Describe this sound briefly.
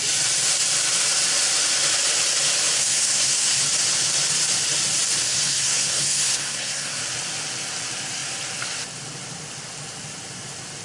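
Shredded burdock and carrot sizzling in a hot frying pan.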